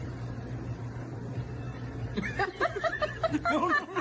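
A steady low hum, then from about halfway through a person giggling in quick, high-pitched little laughs as the baby bites the ice cream cone.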